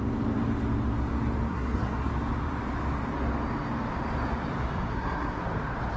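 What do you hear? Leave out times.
City street traffic heard from a bicycle: a constant low rumble and hiss of passing vehicles.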